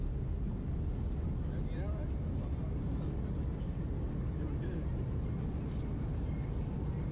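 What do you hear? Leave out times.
Steady rushing noise of a river rapids ride's water channel with rumble on the camera microphone, and indistinct voices.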